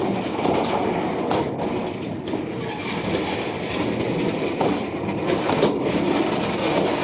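Fully loaded freight wagons rolling past close by on meter-gauge track: a steady rumble of steel wheels on rail, with irregular sharp clacks from the wheels.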